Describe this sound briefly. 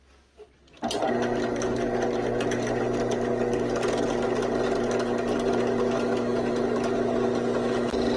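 Bench drill press motor running steadily while the bit bores through a wooden knife-handle scale.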